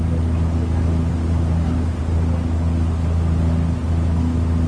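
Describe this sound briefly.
Bumboat engine running steadily under way, a constant low drone, with the rush of water churning in the boat's wake.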